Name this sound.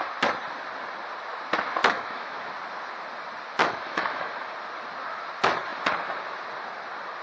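fireworks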